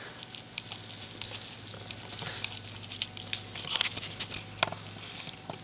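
Light, irregular scratching and tapping clicks on a fabric cat tree, with one sharper click a little past the middle, over a low steady hum.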